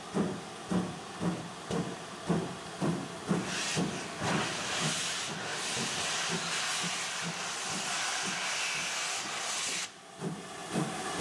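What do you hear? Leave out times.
Steam locomotive working hard as it pulls away.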